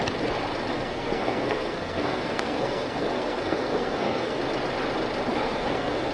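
Steady din of distant engines and dockside machinery, with a couple of faint clicks.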